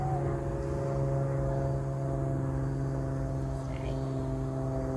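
Steady droning hum made of several held low tones, like a machine running without a break.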